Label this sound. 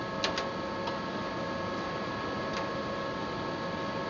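casting machine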